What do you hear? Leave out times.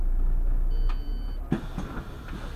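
Irisbus Crossway LE city bus heard from inside: a steady low engine and road rumble.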